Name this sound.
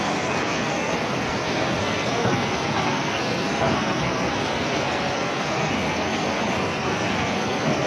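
floodwater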